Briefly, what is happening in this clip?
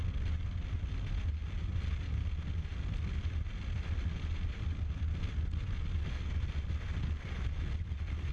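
Steady wind rush and low rumble of riding an open motorcycle at highway speed, with engine and tyre noise underneath.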